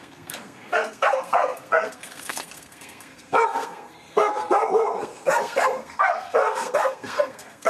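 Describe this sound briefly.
Pit bull-type dog barking in quick bursts of several barks.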